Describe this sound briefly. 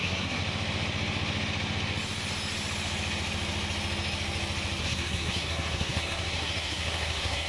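Band sawmill running and sawing along a log.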